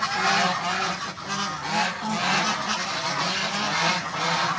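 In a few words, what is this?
poultry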